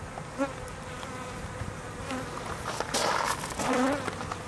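Africanized honeybees buzzing around a piece of honeycomb as they are brushed off it, with a few brief brushing rustles about three seconds in.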